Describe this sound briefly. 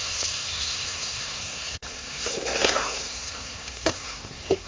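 Raw country-chicken pieces sizzling in a steel pot over a wood fire while a metal slotted spoon stirs them, scraping and clinking against the pot.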